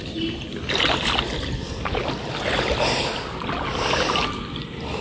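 Legs wading slowly through shallow seawater: soft, repeated sloshing swishes of water, roughly one a second.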